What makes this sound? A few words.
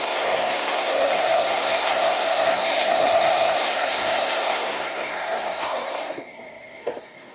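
mitre saw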